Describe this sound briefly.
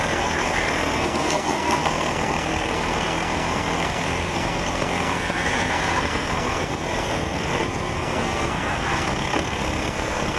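Racing kart engine at race speed, heard from a camera mounted on the kart, its pitch rising and falling as the driver accelerates out of corners and lifts for the next.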